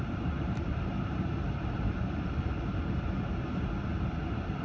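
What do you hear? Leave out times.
Steady cabin noise of a Boeing 737-800 airliner taxiing after landing, its jet engines running at low power as an even low hum.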